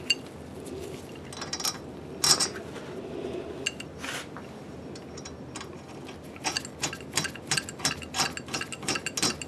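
Light metallic clinks as an aluminium puller sleeve is set over a threaded steel bolt, then a quick run of small clicks, about five a second, for several seconds past the middle as a nut is spun down the threaded rod.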